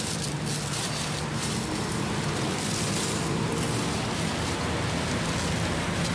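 Road traffic and a running vehicle: a steady low engine hum under a loud, even rushing noise.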